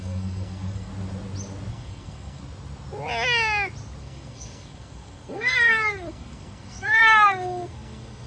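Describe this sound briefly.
Savannah cat meowing over and over.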